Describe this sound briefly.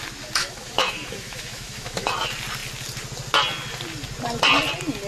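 Hands squeezing and tossing sliced mushrooms in a large stainless-steel bowl: wet squelching and rustling, with irregular clicks as the bangles on the wrists knock the metal.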